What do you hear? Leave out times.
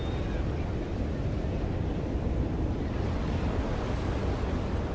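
Ocean surf: waves breaking and washing up in a steady rush.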